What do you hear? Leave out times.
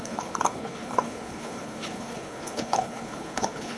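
A dog gnawing on a hard chew bone: irregular crunching, clicking bites, some sharper than others, over a steady low room hum.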